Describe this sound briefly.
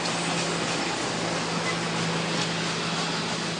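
Passenger cars of a steam excursion train rolling past close by, their wheels running on the rails with a steady rushing noise.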